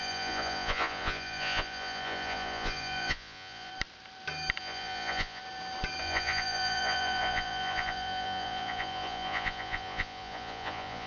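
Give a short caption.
Zaandam wall clock striking on its brass bell.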